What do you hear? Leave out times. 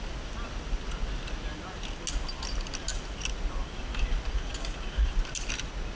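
Wind rumbling on a helmet camera's microphone.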